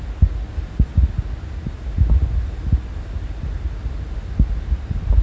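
Low, steady rumble with irregular soft thumps, the strongest one a little before the end.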